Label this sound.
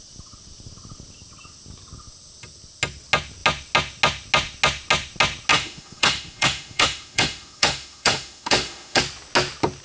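wood striking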